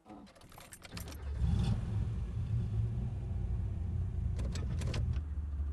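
Keys jingling and clicking in the ignition of an old farm pickup, then its engine starts about a second in and settles into a steady idle. A few light clicks come near the middle.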